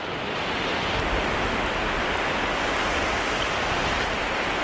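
Shallow surf washing in at the water's edge, a steady rushing hiss.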